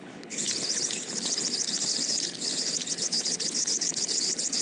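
Daiwa Tatula Elite baitcasting reel cranked fast, winding in braided line and a frog lure: a rapid, high-pitched ticking whirr that starts about half a second in.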